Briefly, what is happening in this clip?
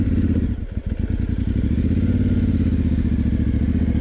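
Yamaha Ténéré 700's 689 cc parallel-twin engine running on the move, its pitch climbing and falling several times as the throttle is opened and eased off.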